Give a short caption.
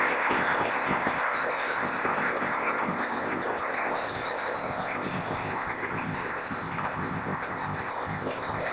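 Heavy rain falling with muddy floodwater rushing along the ground: a steady, unbroken rush of water.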